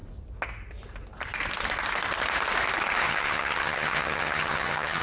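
Audience applauding: a lone clap a little under half a second in, then the audience breaks into loud applause about a second in.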